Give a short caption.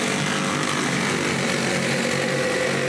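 A pack of dirt-track karts with small four-stroke single-cylinder clone engines racing together. The engines wail continuously, their pitch rising and falling as the karts pass and go through the turns.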